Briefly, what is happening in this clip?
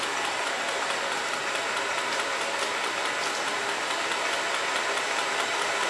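Blowtorch flame hissing steadily on the hot end of a home-built Stirling engine, with the engine's pistons and linkage running and clattering lightly underneath.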